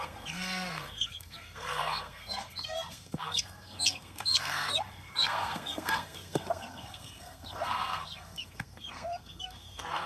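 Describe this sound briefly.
Poultry clucking.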